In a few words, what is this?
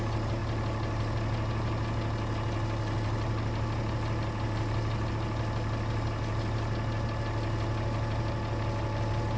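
tractor engine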